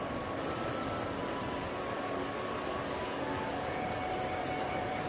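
Steady rushing noise of a waterfall's falling water, with faint held tones under it that shift in pitch every second or so.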